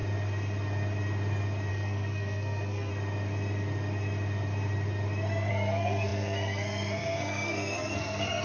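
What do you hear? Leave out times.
AEG Lavamat front-loading washing machine running mid-programme over a steady low hum.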